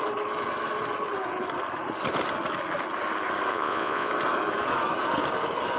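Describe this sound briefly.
Sur-Ron X electric dirt bike riding along a dirt trail: a steady electric-motor whine over tyre and wind noise.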